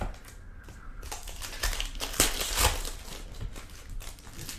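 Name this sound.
foil wrapper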